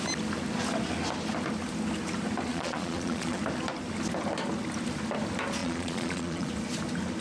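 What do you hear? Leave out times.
Food sizzling as it cooks, with scattered sharp crackles over a steady hum.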